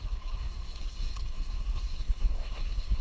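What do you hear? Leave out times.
Kayak paddling on calm water: the paddle dips and drips, and water laps at the hull as the kayak glides, over a steady low rumble.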